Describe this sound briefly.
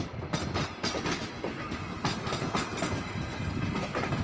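Russian Railways passenger coaches rolling past at close range as the train pulls out of the station, their wheels clicking and clattering over the rail joints in a continuous clickety-clack.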